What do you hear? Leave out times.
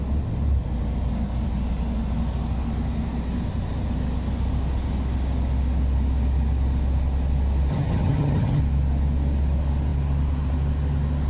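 Engine and road noise of a vehicle in motion, heard from inside it as a steady low rumble.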